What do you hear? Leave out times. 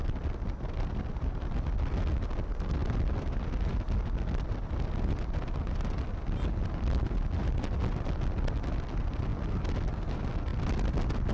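Wind buffeting the phone's microphone on a moving motorcycle taxi, mixed with the motorcycle's engine and passing road traffic.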